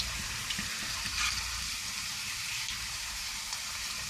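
Potato batons deep-frying in a pan of hot oil: a steady high sizzle with a few sharp pops along the way.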